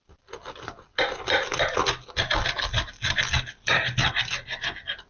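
Knife sawing through the crisp, sugar-topped crust of a baked puff-pastry apple strudel: a run of crackling, rasping strokes starting about a second in.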